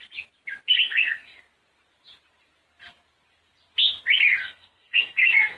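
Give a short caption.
Red-whiskered bulbul calling.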